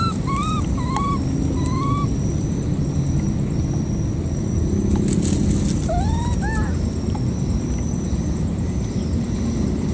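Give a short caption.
Baby macaque cooing: about five short, arched calls in a quick run.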